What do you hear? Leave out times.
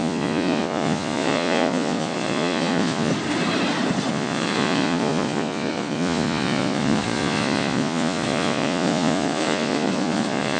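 Intermodal freight train cars rolling steadily past: a continuous rush of steel wheels on rail with a rhythmic clickety-clack.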